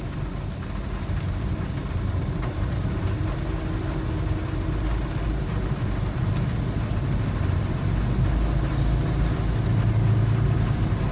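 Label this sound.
car interior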